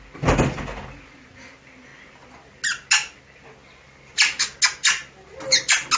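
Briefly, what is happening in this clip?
Budgerigar giving sharp, high chirps.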